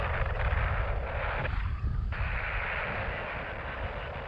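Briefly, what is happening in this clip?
Wind rushing over the microphone in paraglider flight.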